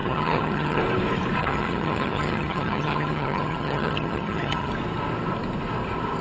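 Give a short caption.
Underwater noise picked up by a diver's camera in its housing: a steady muffled rush.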